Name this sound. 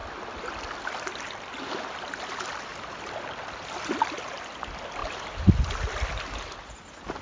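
stream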